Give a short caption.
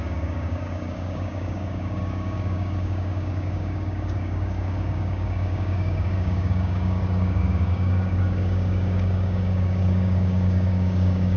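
Big Bud 525/50 four-wheel-drive tractor's 525 hp diesel engine running steadily under load while pulling a wide tillage implement through the ground.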